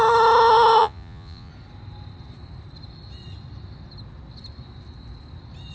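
A chicken giving one long, loud call that stops abruptly about a second in.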